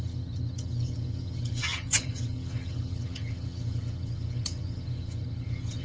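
A steady low electrical hum of the recording background, with a few faint clicks, one about two seconds in and another about four and a half seconds in.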